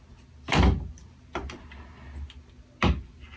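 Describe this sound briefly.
Server hardware being handled and fitted inside the chassis: about ten irregular knocks and clicks.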